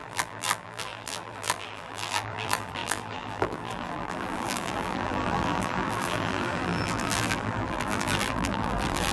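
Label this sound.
chopsticks mixing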